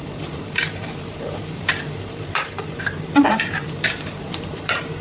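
Chopped fish head pieces being tipped from a plastic plate into a wok of boiling water: a string of sharp clicks and taps as the plate and pieces knock against the aluminium pot, over a steady low hum.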